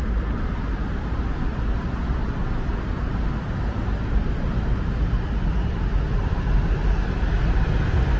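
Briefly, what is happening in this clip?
City street traffic noise.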